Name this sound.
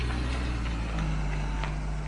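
car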